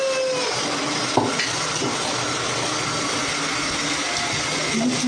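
Steady rushing background noise, with a single sharp knock about one and a half seconds in and a brief low voice-like hum near the end.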